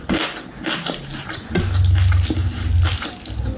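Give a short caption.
Close-up mouth sounds of a person chewing pork innards curry and rice, with sharp wet smacks and clicks throughout.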